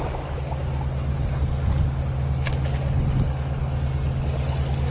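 A hooked Asian sea bass thrashing and splashing at the water's surface against the rocks, over a steady low drone.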